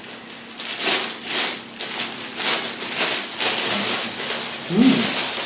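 Clear cellophane wrapping of a panettone crinkling and rustling as it is untied and pulled open by hand, in an irregular run of rustles.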